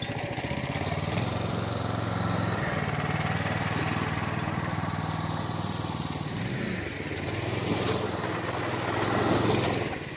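A Murray go-kart's 301cc single-cylinder engine, fitted with a stage 1 performance air filter, runs as the kart drives along the street. Its pitch rises and falls with the throttle, and it is loudest about nine and a half seconds in as the kart passes close.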